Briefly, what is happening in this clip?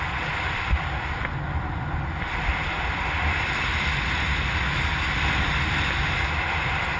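Steady rush of airflow and wind over the microphone of a camera mounted on a hang glider in flight, with a few short, sharp knocks scattered through it.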